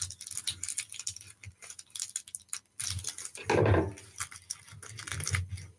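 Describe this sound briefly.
Thin plastic envelope-window film crinkling and tearing as it is picked and peeled away from the paper.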